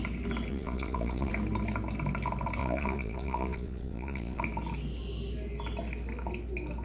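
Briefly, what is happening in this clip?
Brewed coffee trickling and dripping from a cloth coffee filter into a thermos jug as hot water is poured into the filter from a pan.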